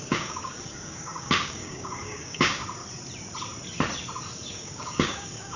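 Steady high-pitched insect drone with birds chirping, broken by five short, sharp clicks about a second apart.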